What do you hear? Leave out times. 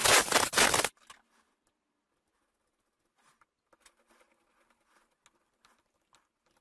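Hand tools and metal parts being handled while an end plate is fitted to a treadmill motor: light clicks and taps.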